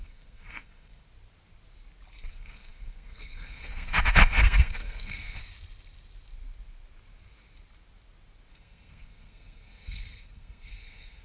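A fishing rod being cast with a spinning reel. About three and a half seconds in there is a brief loud rush with a rapid clatter as the line whips out, fading over the next second or so. Fainter short scrapes follow near the end.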